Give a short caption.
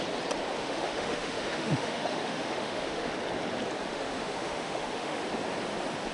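Steady rush of a shallow, rocky river running over riffles, with a few small splashes and knocks as a hooked trout is played and netted.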